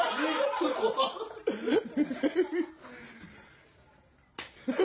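Men laughing and chuckling in bursts, dying down after about three seconds, then a single sharp smack near the end followed by more laughter.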